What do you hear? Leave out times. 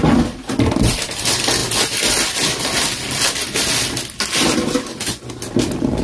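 Foil trading-card pack wrappers crinkling as a stack of packs is handled and torn open.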